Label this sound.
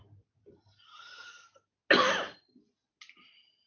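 cough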